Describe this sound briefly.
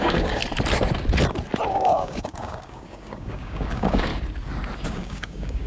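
Mountain bike ridden over rough, rocky ground, heard from a helmet-mounted camera: wind buffeting the microphone and the bike rattling, with a few sharp knocks.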